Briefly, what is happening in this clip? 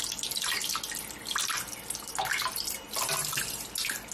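Water sloshing, splashing and dripping as raw chicken pieces are washed by hand in a pot of water in a stainless-steel sink.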